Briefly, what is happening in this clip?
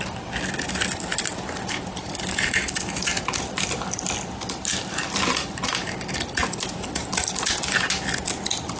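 Small knife blade shaving thin curls off a bar of dry, vintage soap painted green.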